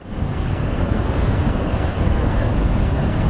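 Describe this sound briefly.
Loud, steady rush of a large waterfall pouring over rock, heard in several takes that each cut off abruptly.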